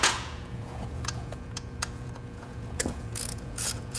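Ratchet wrench clicking while turning out the small ignition-coil hold-down bolts. A single sharp click comes at the start, then about three seconds in a quick, even run of clicks sets in, about five a second.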